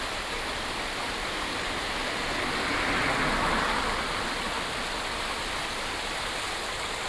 大鶯路, Daxi Dist., Taoyuan City - stream
stream, Cicada and bird sound, Traffic sound
Taoyuan City, Taiwan, 8 August 2017